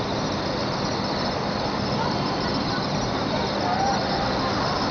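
Steady outdoor night ambience: an even background hiss with a constant high band, and faint distant voices about two to four seconds in.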